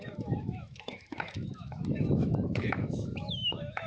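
Murmur and calls of voices from cricket players and onlookers, with a few short sharp knocks.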